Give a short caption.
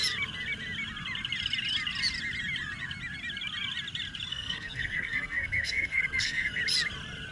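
Calls from a large flock of wading shorebirds: a dense chorus of trills and chirps.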